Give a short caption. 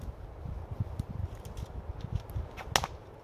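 Dry dead branches being snapped by hand.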